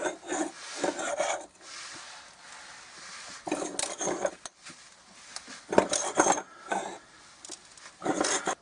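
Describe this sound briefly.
A ratchet turning a socket on an extension bar to loosen a bolt in a truck frame bracket. The ratcheting comes in short bursts, with metal clinks and gaps between the strokes.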